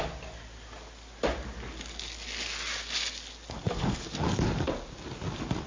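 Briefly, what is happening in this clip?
Foil-wrapped trading card packs and boxes being handled: wrapper crinkling and rustling.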